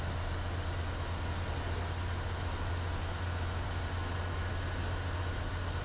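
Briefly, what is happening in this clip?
Steady drone of a bus's engine and road noise heard from inside the bus while it cruises along a highway: a constant low hum under an even rushing noise.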